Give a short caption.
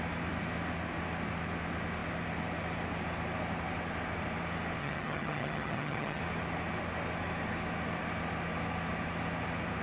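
Fire engine idling steadily: an unbroken low hum under a constant broad hiss.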